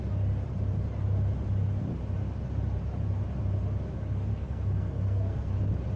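A boat's engine running underway: a low drone that throbs in a steady beat, under a steady hiss of wind and water.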